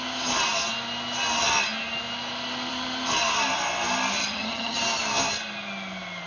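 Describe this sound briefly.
Electric mitre saw running while its spinning blade bites into a hand-held wood log, shaving it down.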